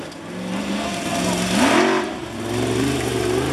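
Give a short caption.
Formula Offroad hill-climb buggy's engine at full throttle, the revs swinging sharply up and down as the spinning tyres claw up a steep sand slope. The revs drop and flare again several times.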